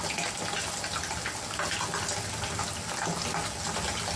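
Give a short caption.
Eggs frying in a nonstick frying pan: a steady sizzle with scattered small crackles and pops.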